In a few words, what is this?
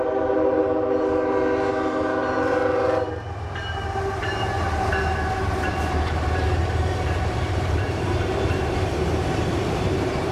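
freight train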